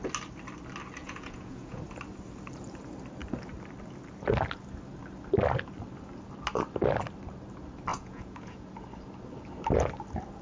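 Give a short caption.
A person gulping carbonated cherry-blossom Pepsi from an iced glass mug in one long draught.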